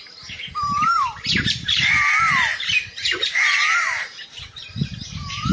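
Birds calling: one bird repeats a clear whistled note that rises and then falls, about once every second and a quarter. Harsher squawking calls from other birds come in twice, with intermittent low rumbles underneath.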